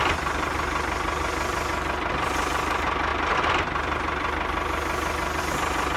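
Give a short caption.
A tractor-type engine running steadily at a low, even speed, with occasional sharp knocks.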